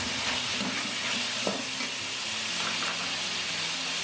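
Diced pork sizzling steadily in hot oil in a metal wok, stirred with a metal slotted spoon that clinks lightly against the pan a couple of times.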